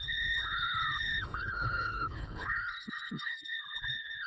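A young woman screaming in terror as a Slingshot reverse-bungee ride launches her into the air. There are three long, high-pitched, held screams, and the last cuts off sharply near the end, over a low rush of noise.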